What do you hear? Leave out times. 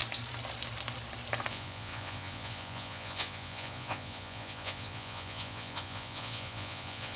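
Alamang (tiny shrimp) patties shallow-frying in a little oil in a metal wok: a steady crackling sizzle, broken by a few sharp pops of spattering oil.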